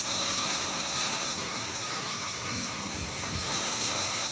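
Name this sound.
rain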